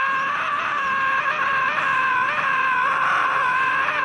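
A long scream held at one high pitch without a break, with a slight regular wobble.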